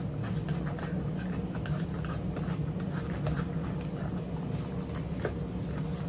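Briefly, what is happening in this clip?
Two people chewing cucumber salad, with many small crunches and clicks of forks against paper plates, over a steady low hum.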